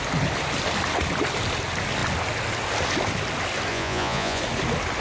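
Steady rush of fast-flowing river water, with a few faint clicks scattered through it.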